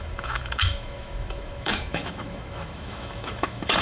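Plastic clicks and light knocks from a snowmobile handguard and its signal-light cap being handled: a few separate sharp clicks, one about a second in, another just before two seconds, and the loudest near the end.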